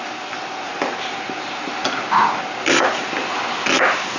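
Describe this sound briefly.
Kitchen knife slicing Korean zucchini and onion on a wooden cutting board.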